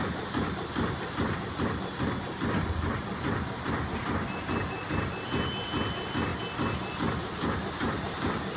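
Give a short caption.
GUR-IS PS-ROLL 420 plastic bag-making machine running: its sealing and perforating station cycles in a fast, even rhythm of strokes over a steady mechanical noise.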